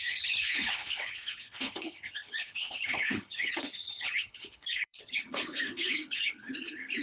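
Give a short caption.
Pigeons in a wire-mesh loft: high chirping calls, wing flaps and scrabbling clicks.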